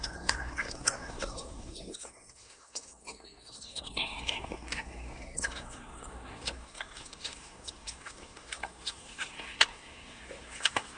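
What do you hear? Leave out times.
Close-miked chewing and biting of a mouthful of rice and cooked chicken head.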